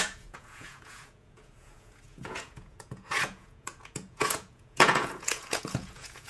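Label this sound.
shrink wrap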